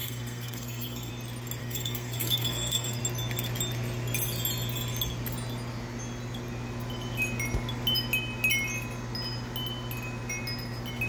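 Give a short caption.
Several hanging metal tube wind chimes ringing irregularly, overlapping tones that sound and fade.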